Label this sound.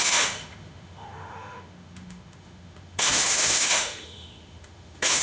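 mixer grinder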